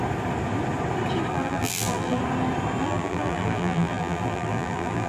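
CC 206 diesel-electric locomotive with its engine running, a steady dense rumble. About one and a half seconds in comes one short, sharp hiss of released air.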